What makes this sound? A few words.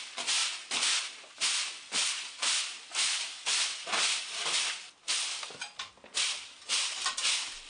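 broom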